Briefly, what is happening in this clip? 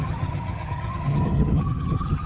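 Electric whine of an RC rock crawler's Hobbywing AXE brushless motor under load as the truck climbs rock, wavering and slowly rising in pitch, over a heavy low rumble.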